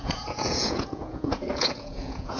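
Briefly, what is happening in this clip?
A person slurping rice noodles.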